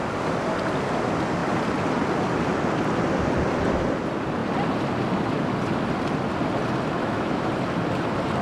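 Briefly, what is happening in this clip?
Steady, even rushing noise of running water.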